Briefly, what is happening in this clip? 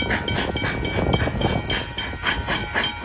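Steam train running.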